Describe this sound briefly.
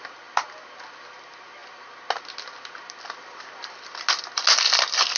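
Plastic shrink wrap on a Blu-ray case crinkling and crackling as fingers pick at it and peel it off, in spells.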